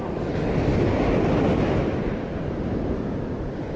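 Surf washing in at the waterline, a wave swelling about a second in and easing off, with wind buffeting the microphone.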